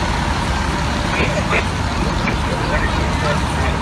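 Steady low rumble of idling vehicle engines, with faint voices in the background.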